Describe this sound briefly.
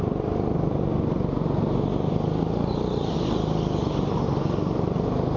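Petrol go-kart engine heard from on board, running hard with its pitch rising and falling as the throttle is worked lap after lap. Short high-pitched bursts of noise recur several times.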